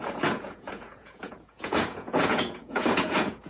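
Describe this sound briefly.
Hard plastic parts of an L.O.L. Surprise O.M.G. Glamper toy camper being handled: irregular clicks, knocks and rattles as its roof and pieces are opened and moved.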